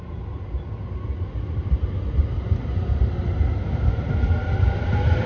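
E231 series electric commuter train accelerating away from a stop and running close past, getting louder throughout. Its traction motors' whine rises in pitch over the rumble of wheels on rail.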